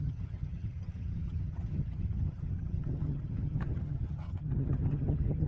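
Wind buffeting the microphone of a helmet-mounted camera on a mountain bike riding down a dirt trail, mixed with the rumble of the tyres over the ground. A few sharp rattles from the bike over bumps about three and a half and four and a half seconds in.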